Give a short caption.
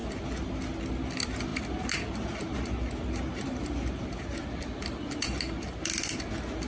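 Westclox Scotty pocket watch ticking fast and evenly.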